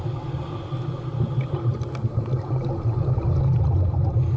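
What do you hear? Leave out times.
Muffled underwater sound beside a submerged snorkeler: a steady low rumble.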